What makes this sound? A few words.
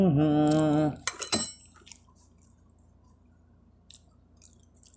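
person eating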